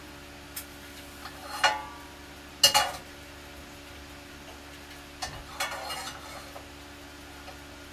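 Kitchen pots and utensils clanking and knocking a few times, some strikes ringing briefly, while a pot is readied for heating oil. The loudest is a pair of knocks about two and a half seconds in. Throughout there is a steady low hum.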